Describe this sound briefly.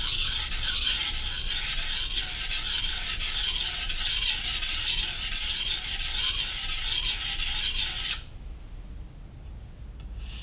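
Steel knife blade being sharpened on a Naniwa Professional (Chosera) 600-grit whetstone: a steady run of quick back-and-forth grinding strokes.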